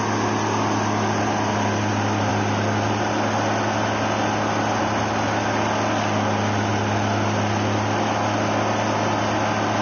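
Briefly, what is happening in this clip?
Plasser & Theurer Unimat 08-475 points-and-crossings tamping machine running: a loud, steady engine-and-hydraulics drone with two low hum tones.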